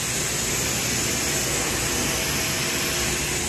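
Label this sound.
machinery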